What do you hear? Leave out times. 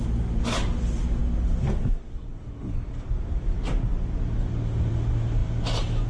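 Scattered light metallic knocks and clanks from a shredded sheet-metal blower wheel being handled and moved, a handful of separate hits. Under them runs a steady low hum.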